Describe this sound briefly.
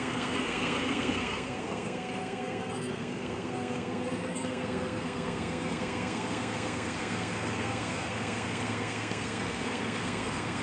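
A coach's diesel engine running as the bus moves.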